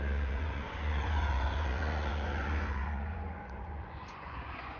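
Engine of an Isuzu road sweeper truck running steadily: a deep hum under a rushing hiss that fades about three seconds in, as the sound gets quieter.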